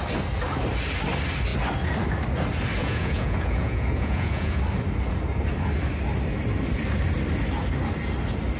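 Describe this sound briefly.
FS Class 640 steam locomotive pulling away.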